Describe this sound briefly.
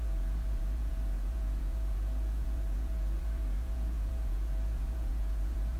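Steady low background hum with a faint hiss, unchanging throughout, with no distinct event.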